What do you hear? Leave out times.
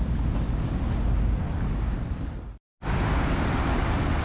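A boat under way: its engine runs steadily under the rush of water and wind buffeting the microphone.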